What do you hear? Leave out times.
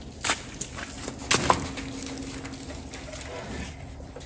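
Bison moving about close by at a steel corral panel: scattered footfalls and a few sharp knocks over a low rumble.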